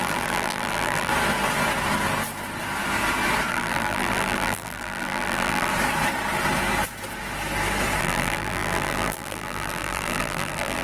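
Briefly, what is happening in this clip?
Eye drop bottle filling, plugging and capping machine running.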